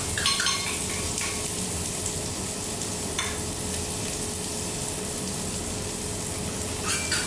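Chopped scallions and garlic sizzling in oil in a stainless steel frying pan, with a few light clinks and scrapes of a spatula and spoon against the pan.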